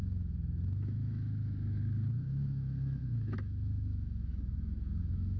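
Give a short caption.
Side-by-side UTV engine running under load on a muddy trail.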